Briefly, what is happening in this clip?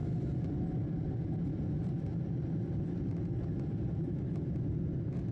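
Cabin noise inside a Boeing 777-200 taxiing: a steady, loud, low rumble of the jet engines and airframe heard from a window seat over the wing.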